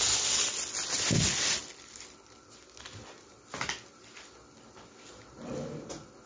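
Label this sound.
plastic bag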